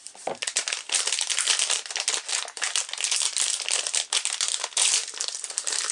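Crinkly printed wrapper of a blind-box vinyl figure being handled and torn open by hand, with a dense run of crackling and crinkling.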